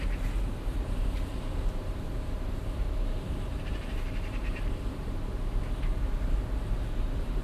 kleine nebengasse am sonntag nachmittag im herbstwind, blättern fliegen und rascheln, wenige passanten, die lüftung der tiefgarage
soundmap nrw
social ambiences/ listen to the people - in & outdoor nearfield recordings
kolpinghaus, garagenzufahrt